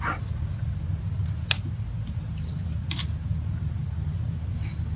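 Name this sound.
outdoor ambience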